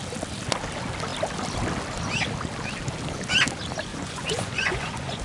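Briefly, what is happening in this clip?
Broth bubbling at a rolling boil in a metal hot pot over an open wood fire.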